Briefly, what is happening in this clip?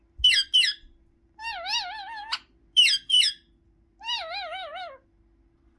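Indian ringneck parakeet calling.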